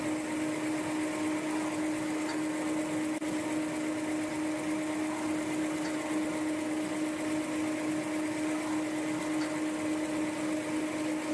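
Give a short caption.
BAOSUO YD-PL600S toilet roll rewinder line machinery running: a steady mechanical hum with a droning tone.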